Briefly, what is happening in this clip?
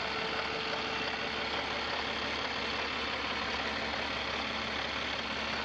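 Cummins ISX15 15-litre six-cylinder diesel idling steadily.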